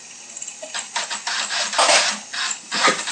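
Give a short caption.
Irregular light clicks and taps.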